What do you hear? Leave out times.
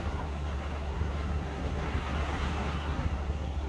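Ski boat's outboard motor running as the boat pushes out through the surf, mixed with the steady wash of breaking waves.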